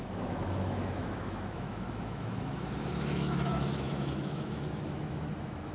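Street traffic: cars running along a city street, with one vehicle passing close and loudest about three and a half seconds in.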